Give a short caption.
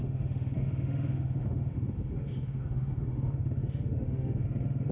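Motorcycle engine running at a steady low speed, heard from the bike itself while riding, with a few light knocks and rattles now and then.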